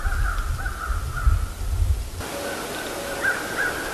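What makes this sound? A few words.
bird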